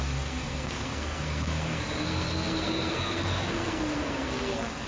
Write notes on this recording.
Playing basketball sound, Rode NT4+Zoom H4n